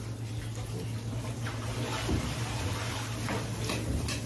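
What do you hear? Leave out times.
Tap water running into a kitchen sink, with a steady low hum underneath.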